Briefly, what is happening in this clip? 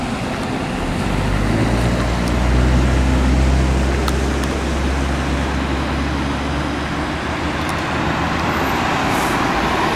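Road traffic: cars passing on the street, a steady noise with low rumbles that swell and fade as vehicles go by.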